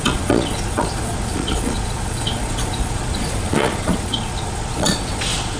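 Light metallic clicks and ticks of a hex key working a grub screw in a small shaft coupling on a telescope focuser's pinion shaft, with a few sharper taps in the second half.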